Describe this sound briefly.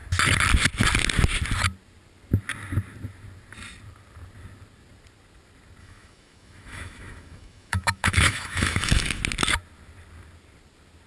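Gloved hands handling the action camera and its mount.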